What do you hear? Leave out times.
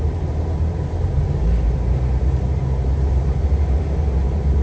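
Inside an Irish Rail Class 22000 InterCity diesel railcar on the move: the low, steady drone of its underfloor diesel engines and running gear, the engine note changing a couple of times.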